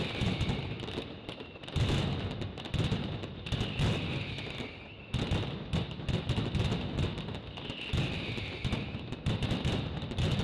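Mascletà pyrotechnics: a dense, rapid barrage of firecracker bangs and rocket bursts, with a shrill high whistle running over it and bending down and back up at times. The barrage eases briefly a little before the middle, then surges again.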